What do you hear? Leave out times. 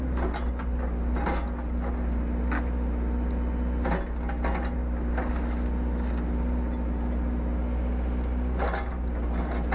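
Excavator's diesel engine running steadily under work, with wood cracking and snapping many times as trees and brush are pushed over and broken.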